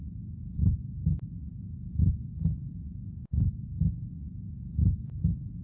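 A slow, regular beat of deep double thumps, a pair about every one and a half seconds, over a steady low hum, like a heartbeat on a soundtrack.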